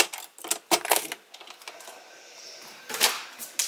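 A door's thumb-turn lock and lever handle clicking as the door is unlocked, a quiet pause, then more clicks and rustle as the door is opened.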